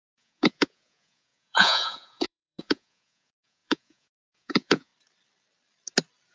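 A string of sharp clicks and taps on a computer, close to the microphone: about ten separate strikes scattered irregularly, some in quick pairs, with a brief rustle about one and a half seconds in.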